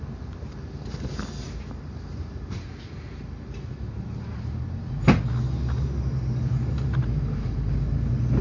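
Low engine rumble of a nearby road vehicle, getting louder and steadier after a single sharp knock about halfway through.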